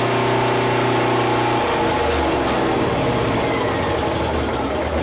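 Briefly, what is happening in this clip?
Yamaha EF2600 generator's single-cylinder four-stroke engine running steadily.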